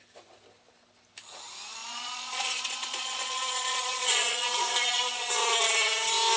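Handheld rotary tool switched on with a click about a second in, spinning up with a rising whine, then running at high speed with a wavering pitch as it grinds out a hole in the sign's wooden base to make it bigger.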